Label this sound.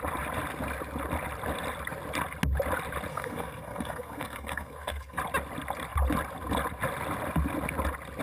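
kayak paddling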